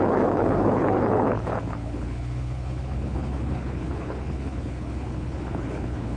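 Honda CBF 600's inline-four engine running steadily at low revs as the motorcycle rolls slowly along a dirt lane. A loud rush of wind noise on the helmet-mounted microphone drops away about one and a half seconds in, leaving the low engine hum.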